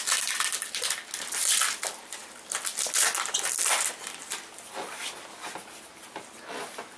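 Foil trading-card pack wrapper crinkling and tearing as it is opened, with a few sharp loud crackles in the first half, then softer rustling as the cards are handled.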